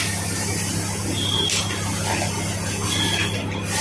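Granulated sugar pouring from a plastic bag into a steel pot: a steady, high, hissing trickle of grains, with a few light clicks and a louder rush just before the end.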